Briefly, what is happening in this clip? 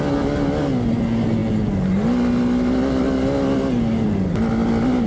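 Hero Xpulse 200's single-cylinder 200 cc four-stroke engine under hard riding off-road: the pitch climbs under throttle and drops back again and again as the rider accelerates, shifts and backs off.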